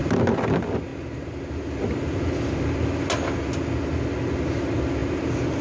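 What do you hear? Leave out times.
Brake lathe running steadily while a brake rotor is refaced, a steady hum with scattered light clicks and ticks.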